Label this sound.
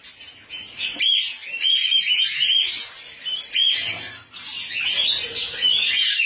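cockatiel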